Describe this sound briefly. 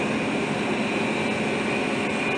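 Steady hiss with a thin high whine, the running noise of aircraft ground support equipment working beside a parked cargo plane on an airfield apron.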